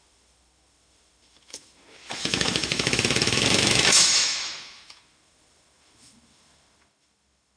hosingen, centre d'intervention, signals and alarm sounds - hosingen, centre dintervention, blinds
This is the sound of the opening and closing of the blinds of the fire truck. They need to be opened to inspect the stored tools before the truck leaves to an operation.
Hosingen, Einsatzzentrum, Rollos
Das ist das Geräusch vom Öffnen und Schließen der Rollos des Feuerwehrwagens. Sie müssen geöffnet werden, um die geladenen Werkzeuge zu überprüfen, ehe der Wagen zu einem Einsatz fährt.
Hosingen, centre d'intervention, roulants
Ceci est le bruit de l’ouverture et de la fermeture des volets roulants sur le camion de pompiers. Ils doivent être ouverts afin d’inspecter les outils stockés avant que le camion ne parte en opération.
13 September 2011, ~12:00